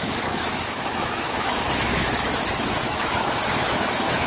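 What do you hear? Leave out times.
Wind buffeting the microphone of a moving scooter, with steady tyre hiss on a wet road and the hum of surrounding traffic.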